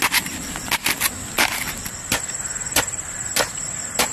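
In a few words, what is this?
spade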